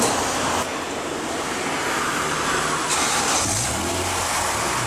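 Honda NSX's V6 engine running at idle, with a brief rise in engine note about four seconds in.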